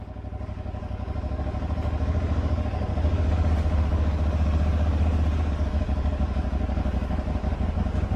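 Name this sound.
engine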